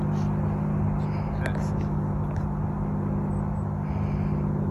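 Steady low hum with faint, indistinct voices in the distance.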